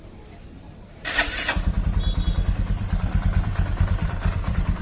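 TVS Apache RTR's air-cooled single-cylinder engine started about a second in, catching at once and settling into a steady idle with an even, rapid exhaust beat. The Euro-suction (secondary-air) pipe is blocked, so no air or gas puffs from it while it idles.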